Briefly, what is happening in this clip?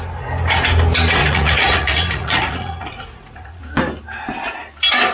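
Steel folding engine hoist (Pittsburgh shop crane) being handled: its metal parts clank and rattle in a string of sharp knocks.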